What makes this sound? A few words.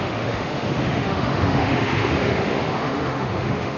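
traffic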